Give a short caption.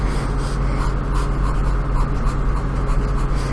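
Paintbrush scratching and dabbing acrylic paint onto a black card sketchbook page in short, irregular strokes, over a steady low hum.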